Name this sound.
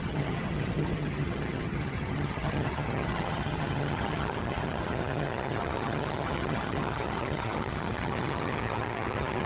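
traffic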